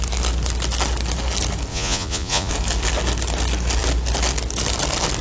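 Thin clear plastic stethoscope barrier bag crinkling faintly in many small, irregular crackles as a stethoscope's chestpiece is worked into it by hand.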